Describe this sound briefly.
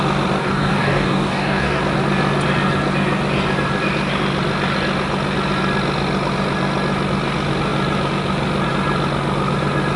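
A small coastal cargo ship's diesel engine running with a steady low hum.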